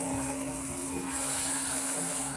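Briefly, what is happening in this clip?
Steady machinery hum with a constant tone and hiss in a pipelay vessel's welding station.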